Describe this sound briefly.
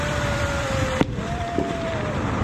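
Ground fountain firework spraying sparks with a steady loud hiss.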